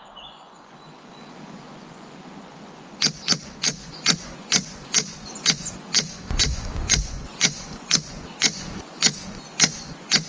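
A rapid string of about sixteen sharp air rifle shots, roughly two a second, from an FX Impact M3 PCP air rifle firing .177 JSB Knockout slugs at a target, sped up so they come almost like a machine gun. The shots start about two and a half seconds in and stop about nine and a half seconds in.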